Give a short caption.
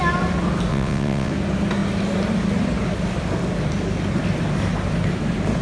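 Boat's outboard motor idling steadily, a low even hum.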